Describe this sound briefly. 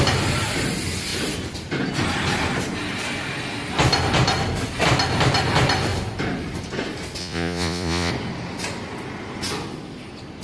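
Automatic card punching machine running.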